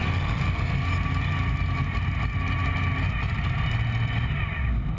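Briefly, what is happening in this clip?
Chevy-powered dragster engine idling steadily.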